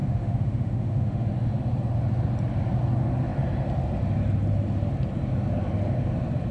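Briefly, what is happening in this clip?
Steady low rumble of a passing ship's engine.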